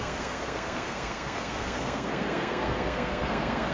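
Flooded river water rushing past in a steady noise, with wind buffeting the microphone.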